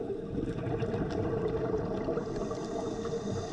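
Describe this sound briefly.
Muffled underwater rushing and gurgling of water and bubbles on a scuba dive.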